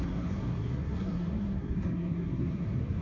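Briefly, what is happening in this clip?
Pushboat's diesel engine running at a steady, unchanging drone.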